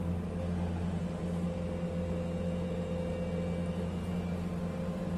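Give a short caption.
Bobcat skid steer's diesel engine running at a steady pitch while driving its hydraulic auger attachment, which is boring a fence-post hole in sandy soil; heard from inside the operator's cab.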